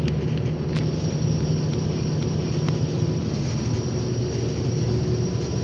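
Steady drone of a passenger ferry's engines under way: an even low hum with a rushing noise over it, unchanging throughout, heard from inside the cabin.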